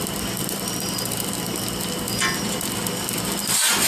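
Ooni Koda propane pizza oven hissing steadily with faint crackles as a pizza bakes on its stone. Near the end, a metal pizza peel scrapes loudly across the baking stone as it slides under the pizza.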